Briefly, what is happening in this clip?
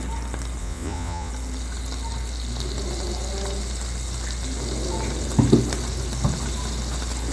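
Peeled prawns sizzling faintly on a hot grill pan.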